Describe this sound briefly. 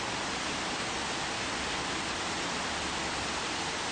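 Steady, even rushing noise of wind and rain.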